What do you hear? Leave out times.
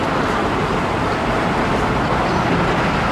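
Steady outdoor background noise: an even low rumble with hiss above it, with no distinct events standing out.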